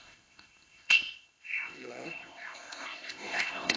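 A bat hits a pitched baseball with one sharp, loud hit about a second in, followed by spectators shouting and cheering.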